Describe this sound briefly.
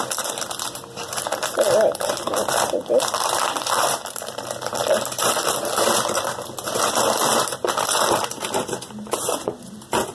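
Plastic packaging of a squishy toy crinkling and crackling in quick, irregular bursts as it is pulled open by hand.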